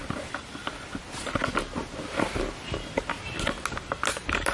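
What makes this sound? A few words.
clicks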